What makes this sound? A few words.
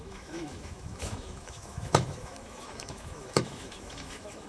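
outdoor ambience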